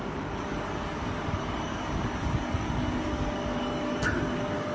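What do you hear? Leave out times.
15 kW direct-drive screw air compressor running steadily just after start-up, a steady machine hum with level whining tones.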